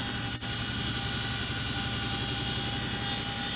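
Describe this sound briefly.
Cabin noise of a CH-47 Chinook twin-turbine, tandem-rotor helicopter in flight: a loud, steady drone with several steady high-pitched whines riding over it.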